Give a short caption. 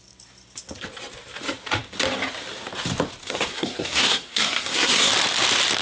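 A large cardboard box being unpacked: tape torn and flaps pulled open.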